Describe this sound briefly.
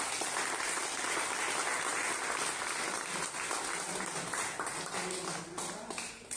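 Audience applauding.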